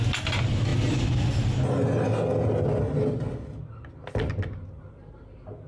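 Outdoor traffic rumble with a couple of sharp metallic clinks as old power tools are shifted in a scrap pile; then, in a quieter room, one sharp knock on a wooden workbench where an old corded drill lies.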